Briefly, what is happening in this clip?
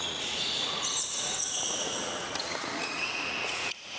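Badminton doubles rally on a wooden sports-hall floor: court shoes squeaking several times as the players move, with sharp racket strikes on the shuttlecock.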